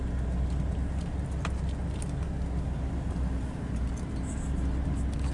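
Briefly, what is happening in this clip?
Vehicle driving slowly on a dirt track, heard from inside the cab.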